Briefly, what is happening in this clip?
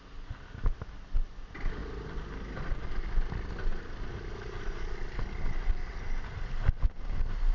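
Wind buffeting a bicycle-mounted action camera's microphone, with a steady, gusty rumble and the hiss of tyres on a wet road as a road bike rides through rain, and occasional clicks.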